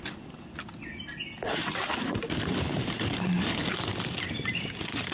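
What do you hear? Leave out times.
Dry leaf litter rustling and crackling with sharp snaps as it is disturbed underfoot or by hand.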